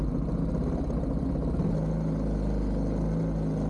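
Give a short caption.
Motorcycle engine running steadily while riding.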